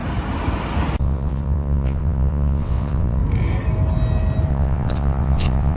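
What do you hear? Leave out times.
Wind rumbling on the microphone while riding a bicycle, a steady low noise.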